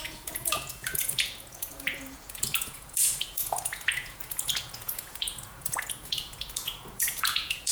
Hoetmar, Germany - Sounds of a new home...
... sounds of a home, "near to the soil"... that remains a project and a building site...